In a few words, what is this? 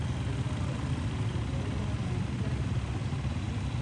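motocross bike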